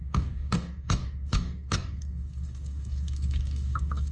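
A socket wrench on a long extension clicking about five times, evenly spaced, as the water pump bolts are worked loose. Then engine coolant trickles and drips out of the loosened pump, over a steady low hum.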